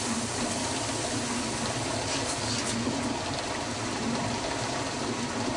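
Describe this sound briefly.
Traditional stone corn mill running: the upper millstone turning, with a steady mechanical clatter from the mill and its wooden feeder under the grain hopper.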